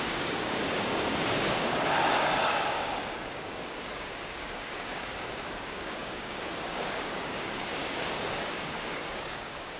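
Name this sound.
ocean waves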